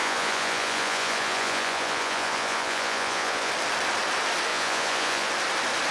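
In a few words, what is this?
firecrackers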